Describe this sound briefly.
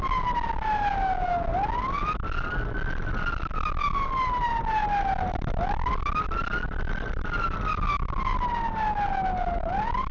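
Fire engine siren wailing.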